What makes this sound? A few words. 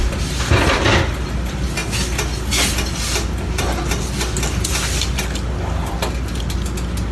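cooking pot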